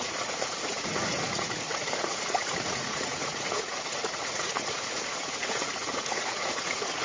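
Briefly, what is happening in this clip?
Small wood fire steadily hissing and crackling with many fine pops as moist pieces of banana core roast over it.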